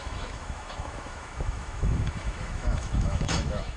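Low rumble of wind and handling noise on a moving camera's microphone, under faint voices of men talking, with one sharp click about three and a half seconds in.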